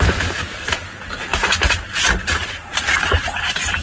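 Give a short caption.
Paper gift bag rustling and crinkling as it is handled, in a string of short, irregular crackles.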